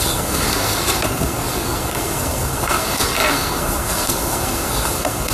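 A few sharp knocks of a wooden nest box against a wall as it is held up and fitted, over a steady low outdoor rumble.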